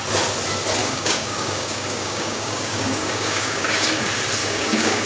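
Sugar syrup bubbling in a pan as half-cooked rice is tipped in from a colander, with a few light knocks and scrapes of a wooden spatula against the pan.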